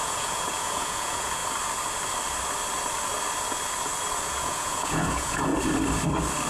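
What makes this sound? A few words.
underwater ambience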